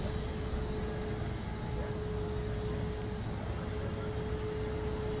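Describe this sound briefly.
Leaking LPG cylinder burning as a jet of flame at its valve, giving a steady roar.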